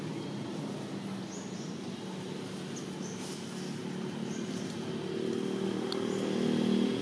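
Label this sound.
vehicle engine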